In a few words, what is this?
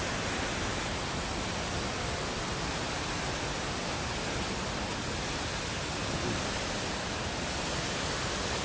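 waterfall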